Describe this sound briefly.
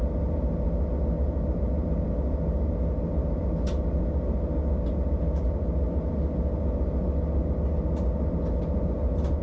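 ÖBB diesel railcar running steadily, heard from the driver's cab: a constant low engine drone with steady tones over the rumble of the wheels.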